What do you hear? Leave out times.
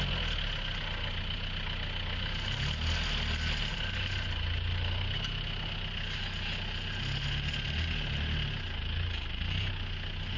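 Engine of a Nissan 4x4 pickup truck running at low speed, its pitch rising and falling again and again as it is given gas to crawl over loose river stones. A steady high-pitched hum sits behind it throughout.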